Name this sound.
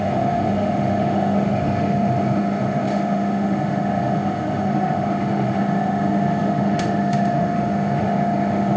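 milling machine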